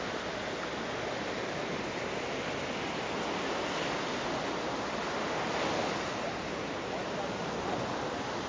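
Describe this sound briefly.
Sea surf washing onto a sandy beach.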